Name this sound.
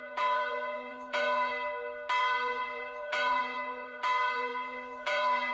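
church bell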